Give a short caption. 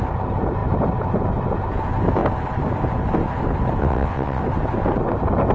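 Wind buffeting the microphone on a fishing boat at sea, over a steady low rumble from the boat.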